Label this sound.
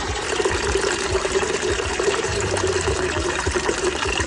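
water tap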